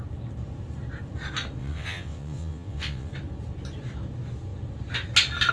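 Cloth rustling and a few light clacks of small wooden figures being handled and set down. The loudest clacks come near the end, over a steady low hum.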